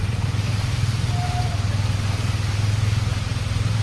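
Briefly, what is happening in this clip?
Motorcycle engine running steadily while riding slowly along a wet, waterlogged street.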